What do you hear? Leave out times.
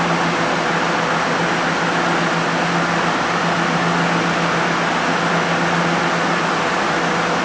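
Steady hum and fan-like hiss of a Taiwan Railway EMU700 electric multiple unit standing at an underground platform with its auxiliary equipment running, ready to depart.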